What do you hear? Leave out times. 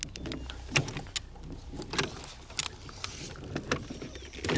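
Irregular clunks, knocks and rattles of gear being handled on a small boat as the bow-mounted electric trolling motor is raised and stowed.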